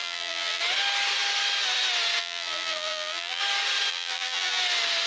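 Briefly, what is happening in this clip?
DeWalt 60-volt brushless battery chainsaw running and cutting through a log: a steady electric whine whose pitch sags several times as the chain bites into the wood and climbs back in between, over the hiss of the chain tearing through the wood.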